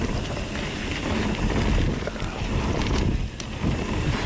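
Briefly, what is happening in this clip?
Wind buffeting the microphone of a riding mountain biker's camera, mixed with tyre noise on the dirt trail and frequent short knocks and rattles as the bike goes over bumps.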